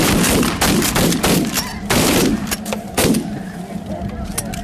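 A rapid, overlapping volley of shotgun fire from several hunters shooting into a flock of snow geese, tapering off after about three seconds with a couple of last loud shots. Snow geese go on calling in the quieter end.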